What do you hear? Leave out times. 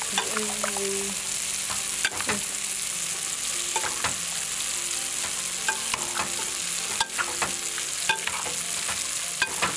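Curry paste frying and sizzling in a stainless-steel pot while a metal spoon stirs and scrapes it, as it cooks down until the oil separates and the curry turns grainy.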